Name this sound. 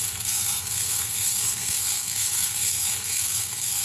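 rock tumbler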